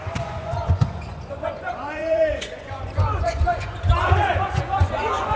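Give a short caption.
Indoor volleyball rally: repeated sharp smacks of the ball off players' hands and forearms, with shoe squeaks on the court floor and shouts from players and the crowd in a large arena.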